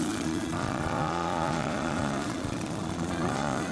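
Small engine of a mini pocket bike running and revving, its pitch rising and falling twice.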